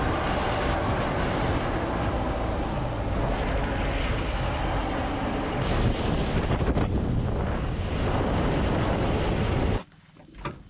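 Moving vehicle's road and engine noise buried under heavy wind on the microphone: a steady loud rush that cuts off suddenly about nine and a half seconds in.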